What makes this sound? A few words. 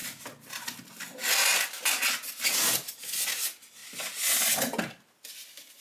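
cardboard packaging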